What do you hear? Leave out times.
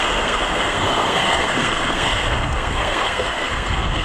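River rapids rushing and splashing around a raft, with gusts of wind rumbling on the microphone.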